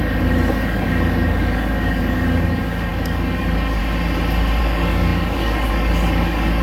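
Sailboat's inboard engine droning steadily while under way, several steady hum tones over a deep rumble.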